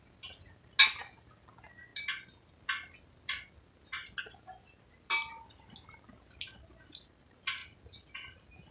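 Irregular light clinks and taps of kitchen utensils against metal dishware, about one or two a second, the sharpest about half a second in and another just past the middle.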